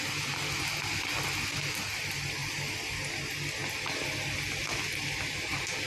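Diced potatoes and onions frying gently in oil in a pan turned down to low heat: a steady soft sizzle with a few faint ticks scattered through it.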